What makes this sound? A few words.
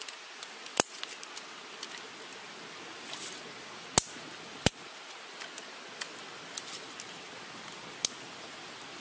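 sticks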